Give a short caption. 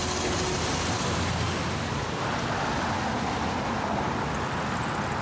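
City street traffic: several motor vehicles pass one after another, their engine and tyre noise swelling and fading.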